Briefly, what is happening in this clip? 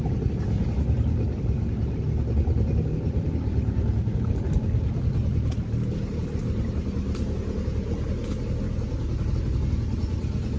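Small boat's outboard motor running slowly, a steady low rumble.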